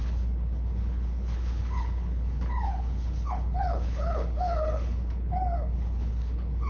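Puppy whining: a series of short, high-pitched whimpers that bend up and down in pitch, starting about one and a half seconds in and coming closer together toward the end.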